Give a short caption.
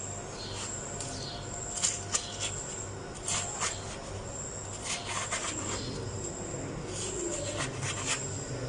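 A kitchen knife cutting into the flesh of a half watermelon on a wooden board, scoring it into cubes: faint, scattered light clicks and taps as the blade meets the flesh, rind and board. A faint high chirp repeats steadily underneath.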